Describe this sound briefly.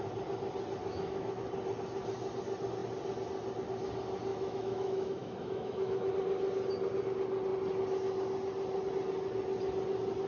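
Double-sided veneer glue spreader machine running.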